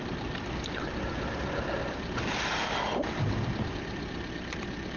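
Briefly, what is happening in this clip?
Steady low running noise of a car heard from inside the cabin while driving.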